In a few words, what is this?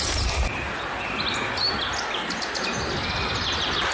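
liquid pouring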